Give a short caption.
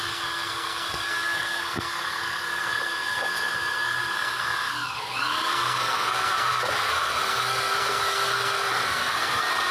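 A small electric motor, such as a power tool's, running with a steady whine.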